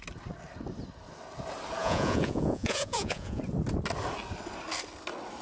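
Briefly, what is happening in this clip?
Skateboard wheels rolling over a concrete skate bowl, the sound swelling and fading as the rider carves the walls, with sharp clacks of the board and trucks on the coping and deck.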